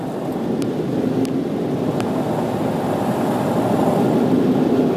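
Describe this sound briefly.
Automatic car wash machinery heard from inside the car.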